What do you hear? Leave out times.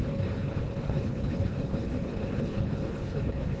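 Cabin noise inside an Embraer E190 taxiing after landing: the GE CF34 turbofans at idle give a steady hum over a low rumble from the ground roll.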